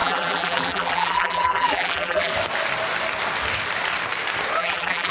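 Live audience applauding, with a few short whoops rising above the clapping.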